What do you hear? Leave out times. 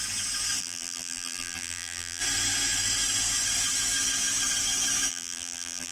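LumberJack bandsaw running with a steady hum.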